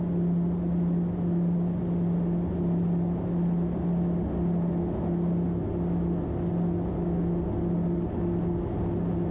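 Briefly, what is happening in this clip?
Twin turboprop aircraft heard from inside the cabin during the takeoff roll: a loud, steady engine and propeller drone with a strong low hum.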